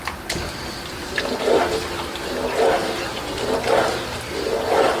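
Wooden spoon stirring thick, creamy tikka masala sauce in a frying pan as heavy cream is stirred in: a wet slosh about once a second, with a couple of light clicks near the start.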